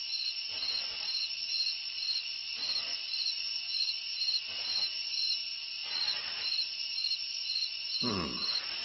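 Crickets chirping steadily, a pulsing trill repeating about twice a second. Near the end there is a brief voice-like sound falling in pitch.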